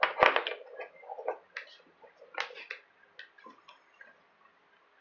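Clicks and light knocks of red plastic spring-terminal blocks and speaker wire being handled and set down on a bench top: a cluster of sharper knocks in the first second, then scattered lighter ticks that thin out.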